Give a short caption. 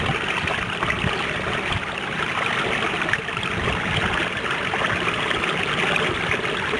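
Small mountain stream trickling and splashing over rocks in a steady stream of water sound.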